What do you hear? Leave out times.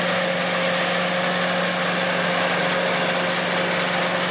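Sperry-New Holland 1880 Crop Cruiser self-propelled forage harvester working while chopping standing corn: a loud, steady engine and cutterhead drone with a constant hum.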